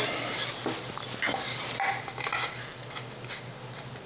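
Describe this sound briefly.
A hand plane takes a short rasping stroke along the cleat's end on a wooden shooting board.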